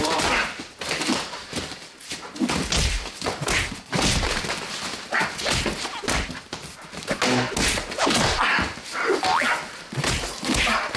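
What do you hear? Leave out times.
Boxing gloves thudding on bodies and headgear during hard sparring: repeated impacts in uneven flurries, with sharp exhalations and grunts from the fighters between blows.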